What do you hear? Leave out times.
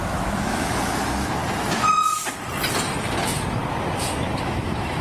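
Heavy-duty wrecker tow truck's diesel engine running as it creeps past.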